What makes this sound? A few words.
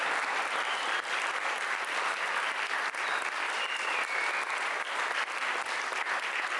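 applause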